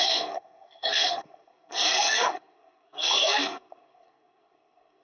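A person off-camera making four loud, sharp bursts of breath through the nose, about a second apart.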